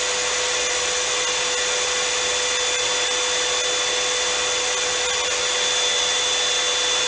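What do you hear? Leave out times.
Bissell Big Green Commercial Hercules Slim Vac stick vacuum switched on at low power, drawing air through an anemometer's paper cone for an airflow test.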